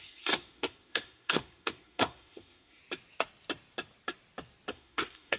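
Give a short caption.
Small hatchet chopping the corners off a green tan oak handle blank held upright on a chopping block.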